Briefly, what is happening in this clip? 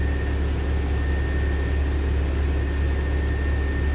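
LiAZ-5292.65 city bus running, heard from inside the passenger cabin: a steady low engine drone with a thin, steady high whine over it.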